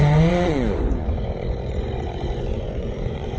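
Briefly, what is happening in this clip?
Two-stroke chainsaw cutting burnt ponderosa pine, revving up and down in repeated bursts.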